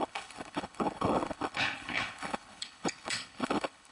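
A ceramic plate set down on a glass-ceramic cooktop: a sharp clack about two seconds in, then a second knock, a couple of light clicks and one more knock.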